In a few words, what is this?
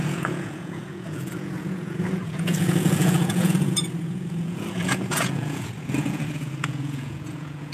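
engine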